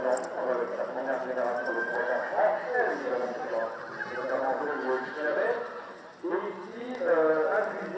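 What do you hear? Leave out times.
A horse whinnying, heard amid people talking.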